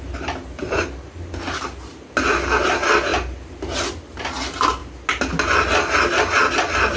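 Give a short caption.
Metal spoon stirring and scraping a thick, sticky rice-flour and jaggery batter in an iron pan, in repeated rasping strokes that scrape the bottom to keep it from sticking.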